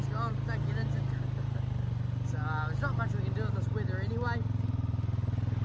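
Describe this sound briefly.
Farm quad bike's engine running steadily as it travels along a rough farm track. Groups of short, high, chirping calls sound over the engine.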